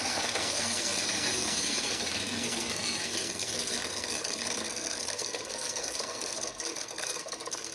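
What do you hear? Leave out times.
NS Plan U diesel-electric multiple unit rolling past, its wheels and bogies rattling on the track, with a steady high-pitched tone over the noise.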